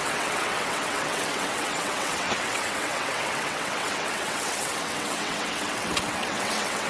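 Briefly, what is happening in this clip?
Steady rushing hiss of wind over an open chairlift on the ride up.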